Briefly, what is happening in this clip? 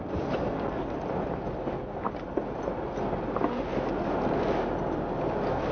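Off-road vehicle driving slowly over a rocky dirt road: steady tyre crunch on gravel and rock with scattered sharp knocks and clicks from stones and the rattling vehicle.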